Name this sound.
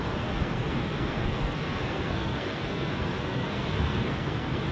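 wind and waves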